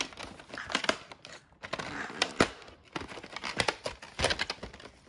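Cardboard and plastic packaging of a trading-card collection box being pulled and torn open by hand: irregular crinkling, crackling and tearing, with a sharper snap about two and a half seconds in.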